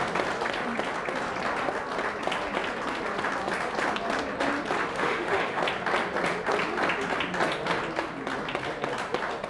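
Audience applauding: many hands clapping steadily.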